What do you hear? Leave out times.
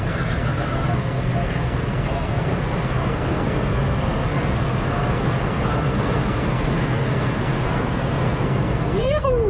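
Steady, loud rush of air in a glider cockpit in flight, heaviest in the low end.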